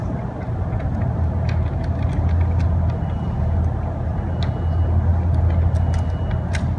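Light scattered clicks and crackles as a thin printed aluminum graphic is pressed and smoothed by hand onto a pillar, over a steady low room hum.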